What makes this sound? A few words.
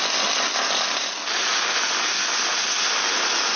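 welder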